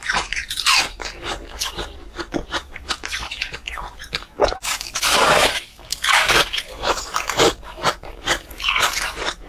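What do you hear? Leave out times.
Close-miked biting and chewing of blue-coloured ice: irregular sharp crunches as pieces snap off and are ground between the teeth.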